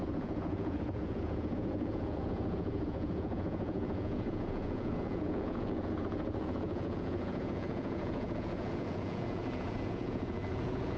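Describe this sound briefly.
Kamov Ka-32 helicopter flying overhead: the steady, loud beat of its coaxial contra-rotating rotors over the running of its twin turboshaft engines.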